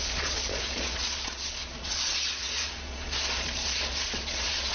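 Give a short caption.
A spoon stirring and beating thick flour batter in a plastic bowl, with continuous scraping and clicking against the bowl's sides.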